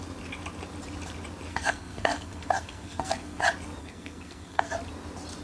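Wooden chopsticks clicking and scraping against a nonstick frying pan while picking up stir-fry: a quick cluster of about six sharp clicks starting about one and a half seconds in, and one more near the end, over a faint low hum.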